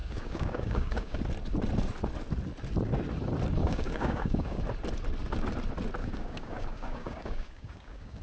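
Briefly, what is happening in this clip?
Mountain bike descending a rough, rooty dirt trail: tyres rumbling over the ground and the bike clattering over a constant run of bumps and knocks, with wind noise on the camera microphone.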